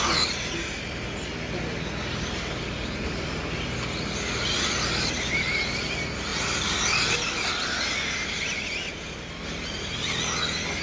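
Electric 1/7-scale RC race cars passing on a paved track, their brushless motors and drivetrains giving a high whine that rises and falls as each car goes by. The whine is loudest about half a second in, through the middle, and again near the end.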